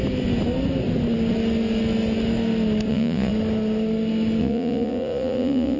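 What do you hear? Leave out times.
Mazda MX-5 NB 1.8-litre four-cylinder engine running hard at high revs on track, its pitch rising and falling slowly with the throttle.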